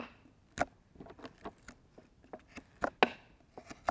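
Magnusson Swedish army knife's Scandi-ground blade cutting and shaving dry wood: a string of short cutting strokes and sharp clicks, loudest a little under a second in and again about three seconds in.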